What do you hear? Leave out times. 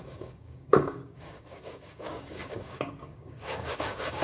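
Kitchen sponge scrubbing burnt residue inside a metal pot by hand, rubbing back and forth in quick repeated strokes.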